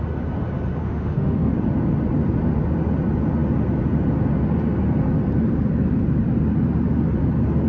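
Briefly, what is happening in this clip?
Steady low roar of a flydubai Boeing 737's engines and airflow heard inside the passenger cabin.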